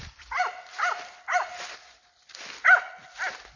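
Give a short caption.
A squirrel-hunting dog barking repeatedly: about a dozen short, sharp barks, mostly in quick runs of two or three with brief pauses between them.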